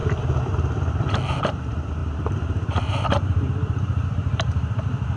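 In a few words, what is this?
engine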